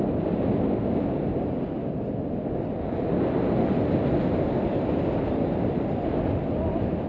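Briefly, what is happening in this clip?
Airflow buffeting a helmet or action camera's microphone during a paraglider flight.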